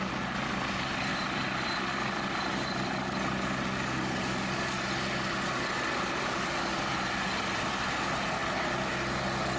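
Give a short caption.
Westland Wasp HAS.1 helicopter running, its single Nimbus turboshaft giving a high whine over the steady beat of the rotors.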